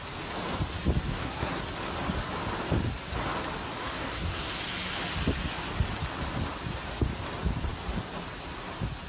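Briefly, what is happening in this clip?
Heavy storm downpour: dense rain with gusting wind, broken by frequent short low thumps and swelling whooshes.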